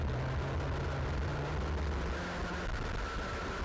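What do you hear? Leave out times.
Onboard sound of a Junior X30 kart's 125cc two-stroke engine at racing speed.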